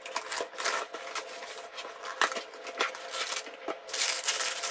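Hands handling a cardboard jigsaw-puzzle box and a clear plastic bag of puzzle pieces: scraping and rustling, then a stretch of louder plastic-bag crinkling near the end.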